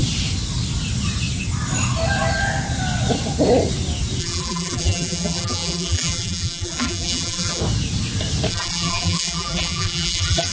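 A quiet wood cooking fire with three sharp crackles, about a second and then two and a half seconds apart, over a low steady rumble, with faint bird calls in the background.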